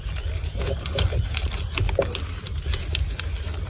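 Plastic wiring connectors and harness being handled with gloved hands: faint rustling and scattered small plastic clicks, with one sharper click about two seconds in.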